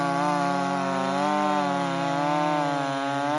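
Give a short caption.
Two chainsaws, a stock Stihl MS 400 C and a ported Echo 590 with a hammerhead pipe, idling.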